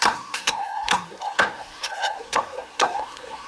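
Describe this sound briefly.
Repeated chopping strikes on wood.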